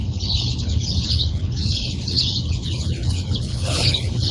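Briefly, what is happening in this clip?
Birds chirping in quick, repeated calls throughout, over a steady low hum.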